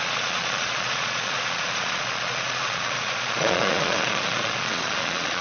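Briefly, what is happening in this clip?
Case IH tractor engine running steadily under load as it pulls a Top Air onion harvester, with the harvester's machinery clattering.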